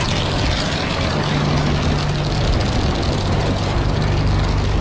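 Pressure washer running steadily: the hiss of water spraying from the lance over the steady low drone of its motor and pump.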